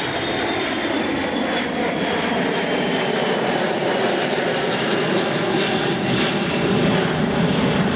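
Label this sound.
aircraft engine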